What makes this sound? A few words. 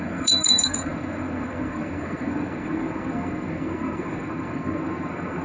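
glass dropper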